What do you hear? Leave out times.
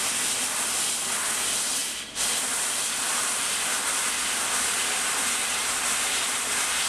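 Fiber laser cutter's assist-gas jet hissing as the head cuts 1 mm stainless steel sheet.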